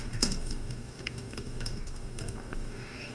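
Someone typing on a computer keyboard: faint key clicks at an uneven pace.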